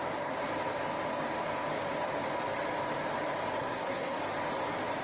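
Steady rushing hiss of a pan of gulai broth heating on the stove, with a faint steady tone running through it; the sound drops out for an instant just after the start.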